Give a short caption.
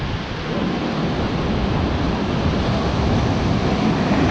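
Ocean surf breaking and washing white over granite rocks along the shore in a steady, continuous rush.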